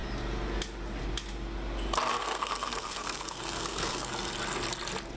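Push-button water dispenser running water into a small paper cup, starting about two seconds in and stopping about three seconds later; the water flows only while the button is held down. A couple of short clicks come just before the pour.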